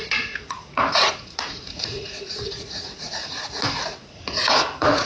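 A spoon stirring thick batter in a bowl, scraping and knocking against the sides in irregular strokes as the batter is mixed smooth. A few sharp clacks come about three and a half to four and a half seconds in.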